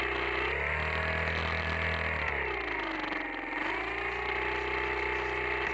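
Electric RC-plane motor spinning an air propeller on a model trimaran, a pitched whine with its pitch moving with the throttle. It steps up about a second in, sags around halfway, and climbs back soon after.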